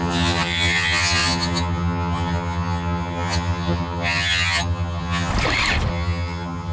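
Penn Spinfisher spinning reel being cranked in against a hooked bass, with a few short louder rasps from the reel about one, four and five and a half seconds in.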